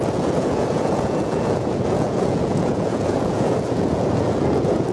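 Wind buffeting the microphone: a steady, fluctuating low rumble with no clear pitched sound in it.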